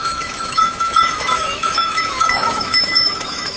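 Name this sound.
cow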